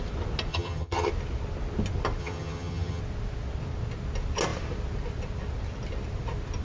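A few light metallic clicks and taps as a clamp is slid along the frame tube and lined up with the mounting slot of a metal skid plate, with one sharper click about four seconds in.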